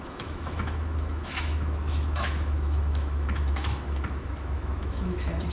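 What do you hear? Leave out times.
Metal tongs clinking and scraping against a metal mixing bowl while tossing diced raw beef in almond flour, in irregular short clicks, over a steady low hum.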